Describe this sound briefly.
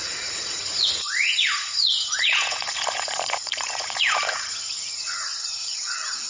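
Outdoor chirping of birds and insects: a few falling whistled bird calls over a quiet background.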